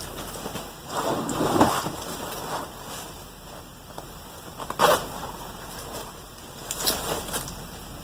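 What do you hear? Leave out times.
Fabric rustling and crinkling in irregular bursts as gloved hands rummage through the crammed pockets of a pair of military pants and pull out the small items and cables packed inside.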